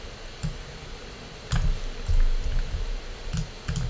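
About five faint, scattered clicks of computer keys and mouse buttons, some with a soft low thud, as text is edited.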